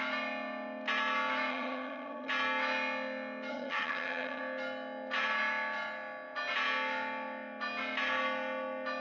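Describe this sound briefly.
Full peal of the church's four Gescher-cast bells hung in an open campanile.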